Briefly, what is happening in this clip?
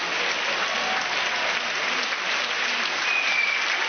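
Large theatre audience applauding steadily, many hands clapping at once without a break.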